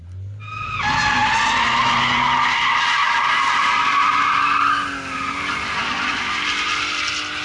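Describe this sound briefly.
BMW E36 coupe drift car: the engine revs up and the rear tyres break loose into a long, loud squeal as the car slides sideways through the corner, lighting up tyre smoke.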